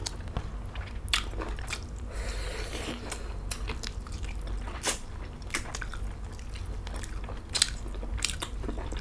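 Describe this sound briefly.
Close-up eating sounds of two people eating rice and chicken curry by hand: chewing and biting.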